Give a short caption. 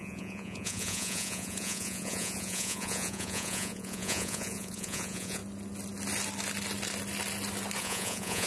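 Clear plastic packaging crinkling and rustling irregularly as hands handle and unwrap plastic-wrapped goods, with a steady low hum underneath.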